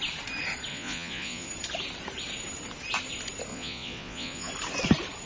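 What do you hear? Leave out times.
Small birds chirping in short repeated calls over a quiet outdoor background.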